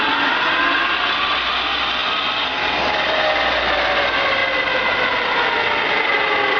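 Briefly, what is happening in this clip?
Electric motorcycle's motor, under a PWM controller, spinning the rear wheel as the throttle is worked: a loud running whine whose pitch slowly rises and falls with the throttle, over a steady mechanical drive noise.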